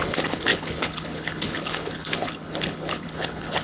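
Wooden spoon stirring a thick tomato stew in a pot: wet sloshing and squelching of the sauce with irregular light taps and scrapes of the spoon against the pot, one sharper tap about two seconds in.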